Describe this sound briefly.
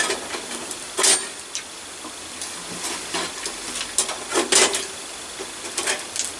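A metal fork clinking and scraping on the grill grate of a small Bestargot Pixel gas grill as meat is lifted and turned. The clicks are scattered.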